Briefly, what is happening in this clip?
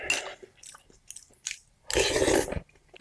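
Close-up eating of borscht from a spoon.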